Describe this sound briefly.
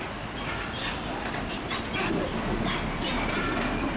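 Heavy diesel trucks on the road.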